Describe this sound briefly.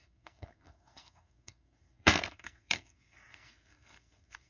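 Plastic DVD case being handled and opened.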